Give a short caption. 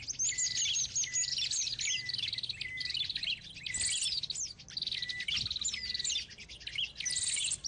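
Bird-lure recording (suara pikat burung ribut): a dense mixed chorus of many small songbirds chirping and twittering at once, high-pitched and overlapping, meant to draw wild birds in. A short lower note repeats steadily through much of it.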